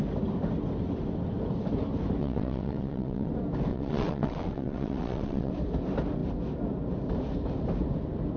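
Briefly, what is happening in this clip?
Heard from a carriage behind a British Railways Class 42 'Warship' diesel-hydraulic locomotive with Maybach engines.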